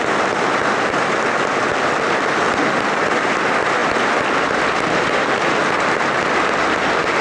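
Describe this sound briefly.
Concert audience applauding steadily.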